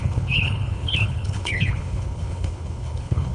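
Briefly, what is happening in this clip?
Hens clucking softly in short runs of high calls while they peck at a hanging wooden treat, with a few sharp taps, over a low steady rumble.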